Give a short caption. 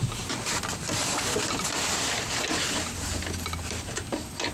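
Scattered small clicks and light handling noise as a presser foot is fitted onto a sewing machine's presser bar and fabric is slid under it.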